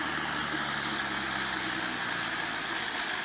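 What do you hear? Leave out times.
Diesel tractor engines running flat out under heavy load as an old tractor and a modern John Deere pull against each other in a tug-of-war; a loud, steady engine din, the old tractor's engine over-fuelling enough to pour black smoke.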